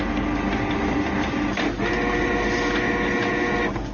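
Canon inkjet printer running a test print: its motors give a steady, many-toned whine. After a click about two seconds in, the whine changes to a higher tone.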